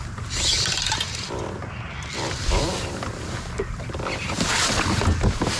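Wind buffeting the microphone as a low, uneven rumble, with water washing against a fishing kayak and a couple of light knocks.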